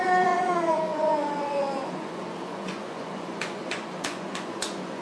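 A toddler's drawn-out, high-pitched vocal 'aah' lasting about two seconds, sliding slightly down in pitch. It is followed by a run of light clicks, about three a second, in the last few seconds.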